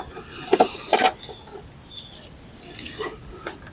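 Scattered small clicks and taps of hands fitting screws and a plastic cover on the underside of a walk-behind lawn mower, with the sharpest click about half a second in.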